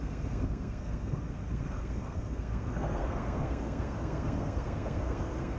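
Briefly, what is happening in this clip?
VW T6 camper van's engine running at idle.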